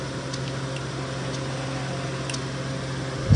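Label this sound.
breath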